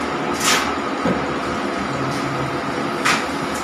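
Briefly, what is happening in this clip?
Large-format inkjet flex-banner printer running while it prints, a steady mechanical hum from its carriage drive and fans.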